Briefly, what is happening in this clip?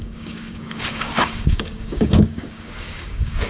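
Scattered soft knocks and handling noises as wet redfish fillet pieces are handled on a plastic table and dropped into a bowl, with a faint steady hum underneath for most of it.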